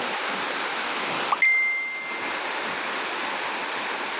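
A steady rushing noise, with one bright ding about one and a half seconds in that rings out for under a second.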